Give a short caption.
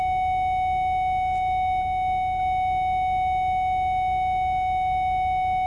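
Warning buzzer in a Mercedes-Benz Travego coach sounding one steady, unbroken mid-pitched tone over a low rumble.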